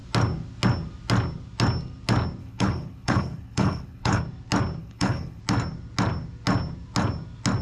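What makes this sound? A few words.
hammer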